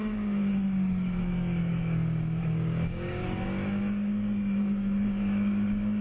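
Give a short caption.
Honda CBR1000 inline-four engine running hard on track, heard from on board.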